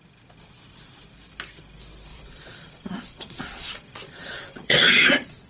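A person coughs loudly once, near the end, after soft rustling and sliding of card stock being handled.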